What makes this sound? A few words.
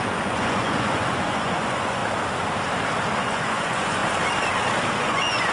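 ocean waves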